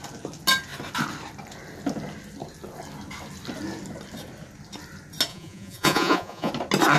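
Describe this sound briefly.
Metal ladle stirring and scraping rice and chicken in a large aluminium biryani pot, with scattered sharp clinks of metal on metal. A faint sizzle of the simmering pot runs underneath; the seeraga samba rice has just gone in.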